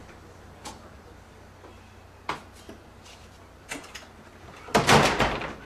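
A front door with a glass panel and iron grille being pushed shut, a loud clatter and rattle near the end, after a few faint clicks and knocks over a low room hum.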